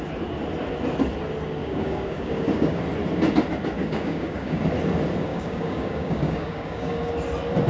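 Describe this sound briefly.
Keisei 3000 series electric train accelerating. The whine of its inverter-driven traction motors rises steadily in pitch over a rumble of wheels on rail, with scattered clicks at rail joints.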